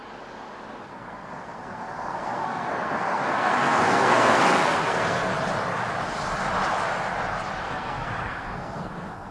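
Audi Q7 e-tron SUV driving past: a steady hiss of tyre and wind noise grows louder to a peak about four seconds in, then fades away.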